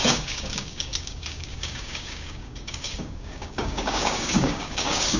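Cardboard moving box being opened by hand: the top flaps scrape and rustle against each other, with a run of small clicks and knocks. Louder at the start and again from about three and a half seconds in.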